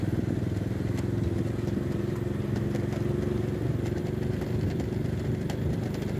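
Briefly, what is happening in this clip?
A small motorcycle engine running at a steady cruise, heard from the saddle, its note wavering slightly.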